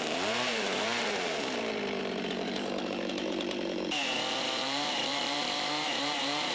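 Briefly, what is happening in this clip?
Two-stroke chainsaw running at speed with its chain cutting into a log. The engine speed drops and climbs back again several times as the bar works through the notch cut.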